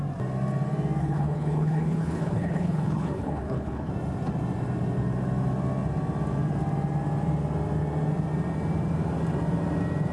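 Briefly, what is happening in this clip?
Toyota Hilux 5L four-cylinder diesel engine running while the ute is driven, heard from inside the cab: a steady low drone with fainter whining tones that glide up and down in pitch. The owner is chasing a rattly, bearing-like noise and a whizzy noise from this engine that he thinks isn't right.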